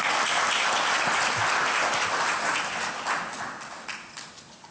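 Congregation applauding, a dense patter of many hands clapping that thins out and dies away about four seconds in.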